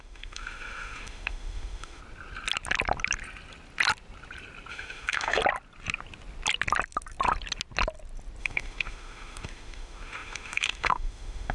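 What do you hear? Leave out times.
Sea water sloshing, gurgling and splashing around an action camera as it dips in and out of the water, with many sharp knocks and splashes scattered throughout.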